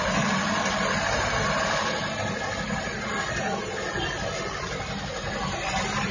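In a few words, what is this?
truck engine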